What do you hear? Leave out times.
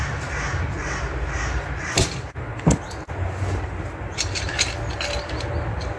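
Gear being handled.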